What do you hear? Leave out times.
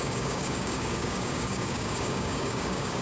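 Green colored pencil shading on paper.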